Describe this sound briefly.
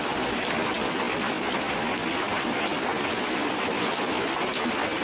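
Heavy rain falling steadily, drops striking a clear plastic sheet as water streams down it, with a constant hiss and many small sharp drop ticks.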